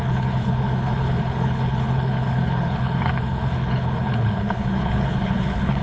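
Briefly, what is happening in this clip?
Comco Ikarus C42B ultralight's engine and propeller droning, heard inside the open-sided cockpit with airflow noise.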